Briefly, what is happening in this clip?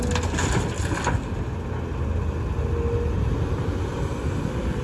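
A SANY SY215C hydraulic excavator runs under load with a steady whine over its diesel engine, digging and dumping bucketloads of earth into a steel dump-truck bed. There are several crashing bursts of dirt and rock.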